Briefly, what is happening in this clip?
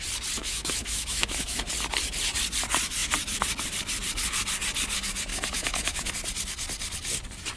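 Fine 600-grit sandpaper rubbed quickly back and forth by hand along a bare wooden hatchet handle, smoothing the wood after its varnish was stripped.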